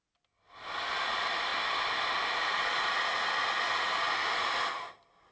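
Small handheld hair dryer switched on about half a second in, running with a loud steady rush of air and fan motor, then switched off about four and a half seconds in and winding down. It is a test run after a bad contact at its thermal safety cutoff was fixed, and it now blows hot air.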